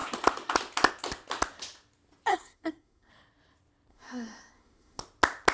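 A few people clapping at a brisk pace for about two seconds, then a short pause with a couple of brief voice sounds, and the clapping starts again about five seconds in.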